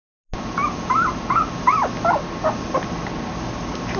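A 2.5-week-old Italian Greyhound puppy whimpering: a run of about seven short, high squeaks that bend up and down in pitch, trailing off about three seconds in.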